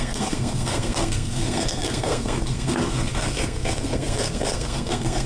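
Small knife cutting around the top of a peeled bell pepper on a wooden cutting board: faint crisp crunching and small clicks, one a little louder about two and a half seconds in.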